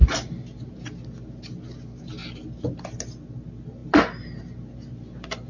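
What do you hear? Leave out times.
A 2019 Bowman Draft baseball card foil pack being torn open and its wrapper crinkled.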